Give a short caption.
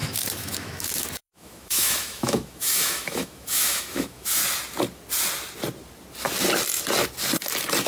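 Hands squeezing and pressing slime: dense wet crackling and squishing.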